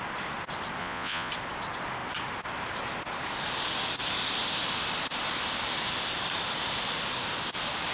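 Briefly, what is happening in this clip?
Northern cardinal nestlings peeping.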